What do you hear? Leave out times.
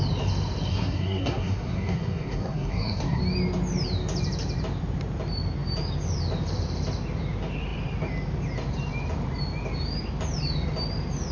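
Birds singing outdoors.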